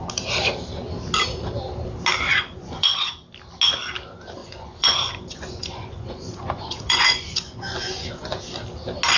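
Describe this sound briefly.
Metal spoon clinking and scraping against a ceramic bowl while eating, many small irregular clinks throughout, over a faint steady hum.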